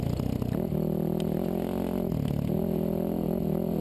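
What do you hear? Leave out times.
Yamaha dirt bike engine revving up and down with the throttle, heard from a helmet-mounted camera.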